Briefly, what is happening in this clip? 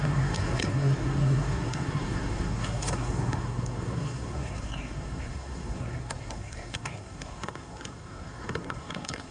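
A small electric motor whirring in two short runs.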